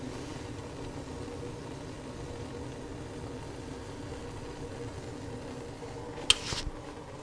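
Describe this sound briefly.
Fried eggplant cubes slid off a paper towel into a pan of tomato sauce over a steady background hum.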